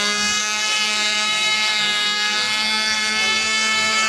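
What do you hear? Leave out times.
Electric hand planer running at full speed: a steady high-pitched motor whine.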